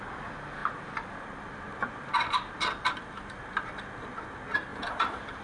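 Irregular light clicks and taps of a radiator fan resistor pack and its retaining bracket being handled and slid into the bracket's slots, several of them close together about two to three seconds in.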